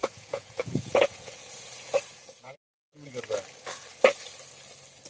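Steel ladle stirring onions and chillies frying in a metal pan over a wood fire: a light steady sizzle with irregular clinks and scrapes of the ladle against the pan. The sound cuts out briefly a little past halfway.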